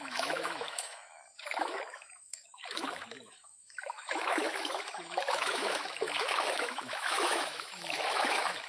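Water splashing and sloshing in uneven swells of about a second each, with brief pauses between them.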